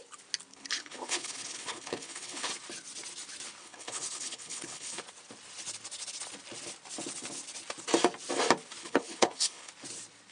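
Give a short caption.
Rag scrubbing and wiping over an old anvil during acetone degreasing, in irregular scuffing strokes.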